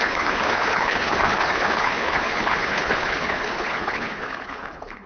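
Audience applauding: a dense patter of many hands clapping that tapers slightly, then cuts off abruptly near the end.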